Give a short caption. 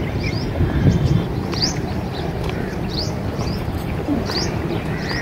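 Small birds chirping.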